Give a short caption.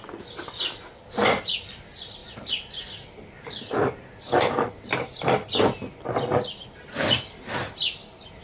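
A small bird chirping in quick, repeated short notes, over knocks and clinks of cucumbers and chili peppers being pushed into glass jars.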